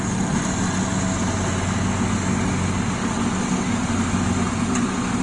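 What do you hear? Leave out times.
Rice combine harvester's diesel engine running steadily at a distance, a constant low hum with no change in pitch.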